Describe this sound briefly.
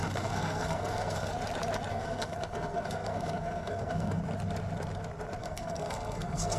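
Fusion SE 1800KV brushless motor and geared drivetrain of a Traxxas TRX4-based RC rock crawler whining as it crawls over rock.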